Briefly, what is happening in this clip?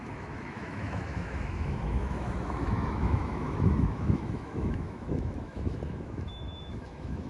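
Cars passing on a city street, with wind rumbling on the microphone.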